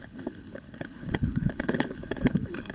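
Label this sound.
airsoft pistol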